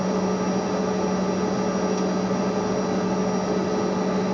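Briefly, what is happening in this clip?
Bombardier CRJ200's rear-mounted GE CF34 turbofan engines running at a steady low power, heard inside the passenger cabin: an even drone with a low hum and a few steady whining tones above it.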